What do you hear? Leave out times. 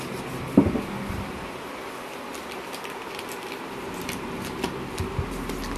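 Foil wrapper of a Panini Threads basketball card pack being handled and torn open.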